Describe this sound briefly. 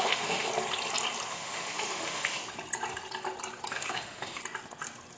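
Crane urinal flush tailing off: rinse water running down the bowl and gurgling into the drain, fading steadily as the flush ends.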